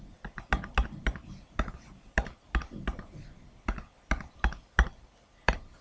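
A quick, uneven run of sharp clicks, about two or three a second, each one a key press entering a multiplication into an on-screen TI-83 Plus calculator. The clicks stop shortly before the end.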